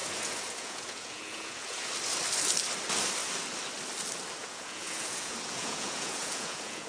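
Sea waves washing onto a pebble beach, swelling louder about two and a half seconds in.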